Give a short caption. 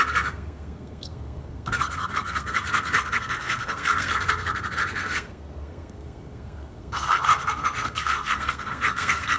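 Metal dip-pen nib scratching across tracing paper as the script is written in ink.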